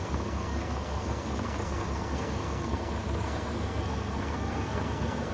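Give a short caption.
Passenger riverboat's engine running steadily: a low, even drone with a fine regular pulse.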